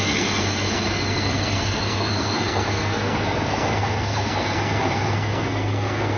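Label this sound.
diesel train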